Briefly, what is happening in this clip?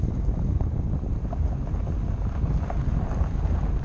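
Dacia Duster's tyres rolling and crunching over a loose rocky gravel track, with many small stone clicks over a steady low rumble, and wind buffeting the camera mounted on the outside of the car.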